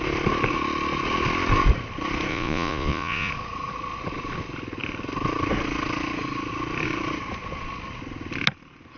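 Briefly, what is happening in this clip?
Yamaha dirt bike engine running and revving with the throttle while riding a rough trail, with occasional knocks and rattles from the bike over bumps.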